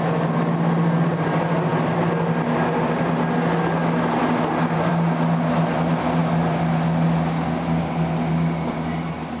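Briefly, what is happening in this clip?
London Midland Class 170 Turbostar diesel multiple units at a platform, their diesel engines running steadily.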